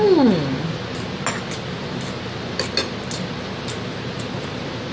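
A woman eating gives a short 'mmm' that rises and then falls in pitch, with the spoon in her mouth. A few light clicks of the spoon against the dish follow, about one and a half seconds in and again around three seconds in.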